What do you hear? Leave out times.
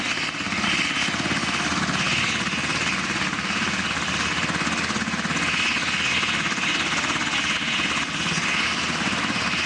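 Australian Army Black Hawk helicopters running on the ground with rotors turning: a loud, steady noise of rotor blades and twin turboshaft engines, with a steady high whine.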